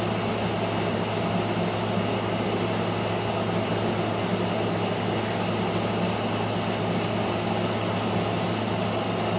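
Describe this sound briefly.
Steady low hum under an even hiss, with one faint tick late on.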